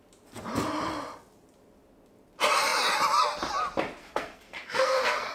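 A man gasping and exclaiming breathily in amazement, without words: a short burst about half a second in, then longer, louder ones around two and a half and four and a half seconds in.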